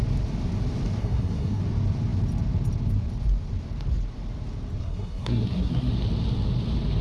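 Car driving on a rain-soaked road, heard from inside the cabin: a steady low rumble of road and engine noise, with a hiss that grows louder about five seconds in.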